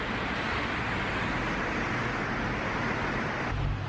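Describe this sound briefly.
Steady hiss of rain and traffic on a wet road.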